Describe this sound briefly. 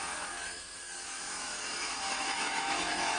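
Carbide turning tool with a round cutter cutting into a spinning block of tantalised softwood on a lathe: a continuous scraping hiss that swells with each pass of the tool.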